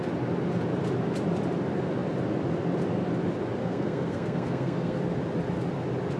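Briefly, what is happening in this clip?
Steady engine drone and tyre noise heard inside the cabin of a bus cruising on a highway, with a few faint ticks of rattle.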